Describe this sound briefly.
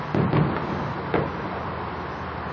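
Distant aerial fireworks shells bursting.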